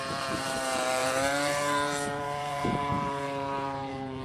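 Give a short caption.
Engine and propeller of a Seagull Models Lazer 200 RC aerobatic plane droning high overhead.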